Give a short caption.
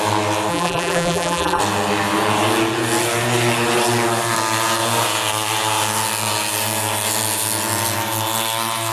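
Engines of several mini speedway motorcycles racing around a dirt oval, their note rising and falling as the riders go through the bends and straights.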